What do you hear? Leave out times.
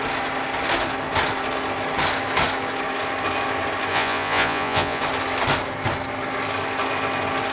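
Small battery-electric ride-on mini train running along its track: a steady motor hum with irregular clicks and clacks from the wheels over rail joints and points.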